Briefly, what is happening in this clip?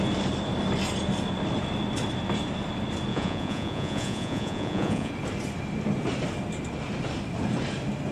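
Freight train rolling slowly through the yard, its wheels giving one long, steady, high-pitched squeal on the rails over a low diesel hum.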